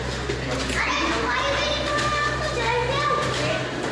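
Children's voices chattering and calling out, over a steady low hum.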